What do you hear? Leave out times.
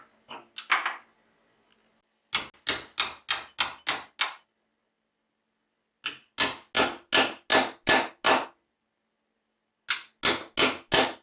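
Small hammer tapping a rusty old hammer head clamped in a steel bench vise, knocking rust scale loose.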